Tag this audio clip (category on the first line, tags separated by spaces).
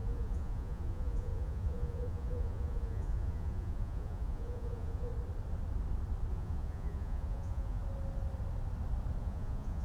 Soundscapes > Nature
meadow field-recording raspberry-pi phenological-recording alice-holt-forest natural-soundscape soundscape nature